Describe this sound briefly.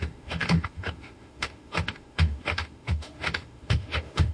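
An ink pad's plastic case tapped and dabbed again and again onto a plastic embossing folder to ink it.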